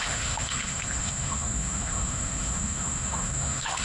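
Shallow creek water splashing and trickling as a gloved hand digs in the gravel of the creek bed, with a burst of splashes at the start and another just before the end as a handful of gravel is lifted out. A steady high-pitched insect drone runs underneath.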